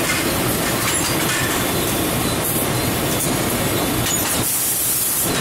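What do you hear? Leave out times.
Ceramic tile production machinery and roller conveyor running, a loud steady clatter with scattered clicks and rattles.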